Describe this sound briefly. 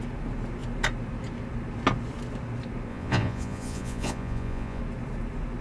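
Sharp plastic clicks and clacks as a clear hard-plastic trading-card holder is handled and opened, about half a dozen in all, over a steady low hum.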